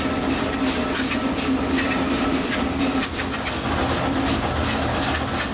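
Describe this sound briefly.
Mechanical power press running with a steady hum, with frequent irregular metallic clinks as punched steel discs are handled and stacked.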